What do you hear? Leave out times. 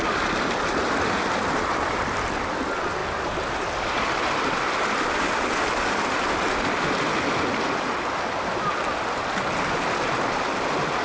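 Sea waves washing against a rocky shore, a steady wash that swells louder a few times.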